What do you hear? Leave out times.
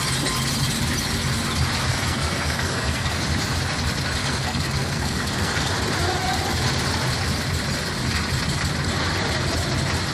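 Wild mouse roller coaster car being hauled up the lift hill by its chain: the lift chain clatters steadily beneath the car over a constant low hum from the lift drive.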